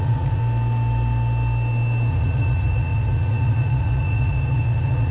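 Steady, loud machinery drone of running motors, a deep hum with a few constant whining tones above it, unchanging throughout.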